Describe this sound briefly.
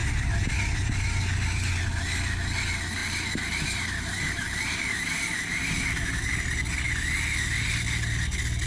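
Farm tractor engine running steadily while towing a round-bale wrapper.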